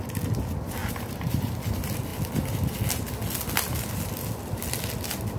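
Steady low rumbling handling noise on the microphone, with scattered crackles and clicks of cellophane shrink wrap being handled and slit with a snap-off utility knife on a cardboard box.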